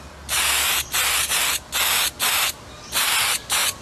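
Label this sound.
spray can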